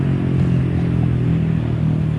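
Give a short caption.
Airbus A320's CFM56 turbofan engines passing overhead.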